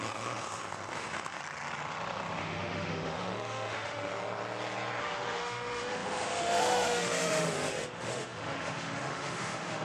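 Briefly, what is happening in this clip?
Supercharged engines of displacement-class race boats running flat out as the boats pass, the engine note rising and falling with each pass.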